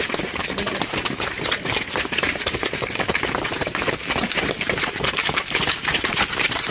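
Footsteps of a group of runners going up stone steps: a dense, irregular patter of many footfalls.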